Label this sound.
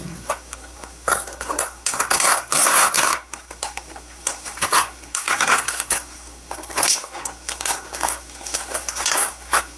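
handling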